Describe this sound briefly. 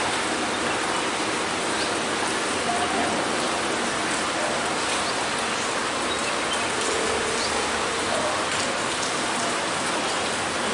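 Steady rain falling, an even hiss with scattered individual drops ticking on hard surfaces.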